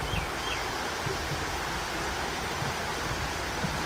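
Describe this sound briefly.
Steady rushing outdoor noise of wind on the microphone, with uneven low buffeting.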